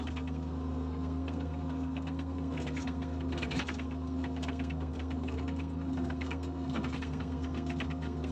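Bobcat E45 mini excavator's diesel engine running steadily under work as the boom and bucket move, with bursts of fast mechanical ticking and rattle, most marked about half a second in and again around two and a half to three and a half seconds in.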